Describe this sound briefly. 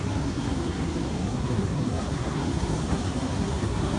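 Heavy ocean surf breaking: a continuous wash of wave noise.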